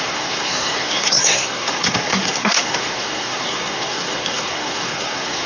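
Steady hiss of room tone, with a brief run of quick, high bird chirps and a few sharp clicks between about one and two and a half seconds in.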